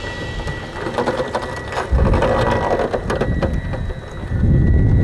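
Thin ice crackling and snapping as a radio-controlled model fireboat's hull pushes through it, scattered sharp cracks and clinks of ice shards, with two low rumbles, one about two seconds in and one near the end.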